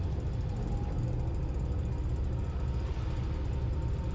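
A large fishing boat's engine running steadily under way, a constant low drone with a hiss of wind and water over it.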